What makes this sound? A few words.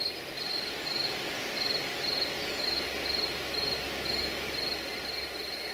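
cricket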